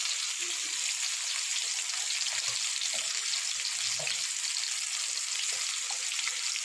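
Potato wedges and spices frying in hot oil in a kadai: a steady sizzle.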